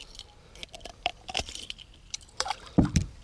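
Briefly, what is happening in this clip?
Light metallic clicks and rattles of pliers and a glide bait's hooks as the lure is worked out of a northern pike's mouth.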